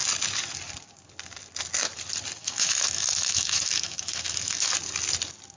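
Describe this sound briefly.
Irregular crinkling and rustling of something being handled close by.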